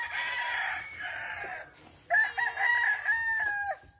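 A rooster crowing twice, each crow about a second and a half long, the second ending in a falling note.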